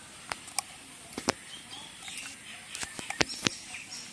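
A few sharp, scattered clicks and light taps from handling a bamboo fishing rod and line, with faint bird chirps in the background.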